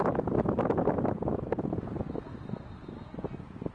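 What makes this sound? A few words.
wind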